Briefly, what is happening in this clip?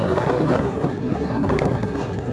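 Wind rushing over the microphone of a moving scooter, with the scooter's running noise underneath; the noise is steady and loud throughout.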